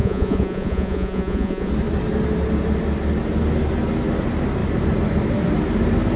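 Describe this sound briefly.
Cabin sound of a 1999 Volvo B10L bus under way: the rear-mounted six-cylinder diesel drones steadily with road and body rumble.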